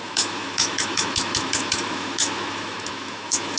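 Computer keyboard keystrokes: a run of about nine sharp clicks, unevenly spaced, in the first half, then two more near the end, as code is typed and edited.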